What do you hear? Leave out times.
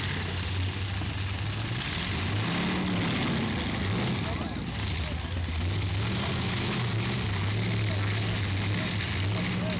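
Demolition derby cars' engines running and revving hard as the cars push and ram one another, with a few sharp impacts along the way, very loud. Voices are heard under the engines.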